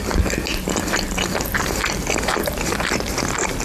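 Close-miked chewing of a mouthful of gyurza, an Azerbaijani meat dumpling: rapid, irregular wet mouth clicks and smacks, several a second.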